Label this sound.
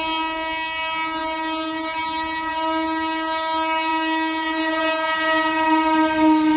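train horn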